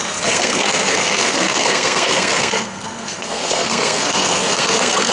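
Tupperware Speedy Chef hand-cranked mixer whirring as its crank is turned fast, beating egg whites and sugar into meringue. The whirring starts about half a second in, drops briefly about three seconds in, then picks up again.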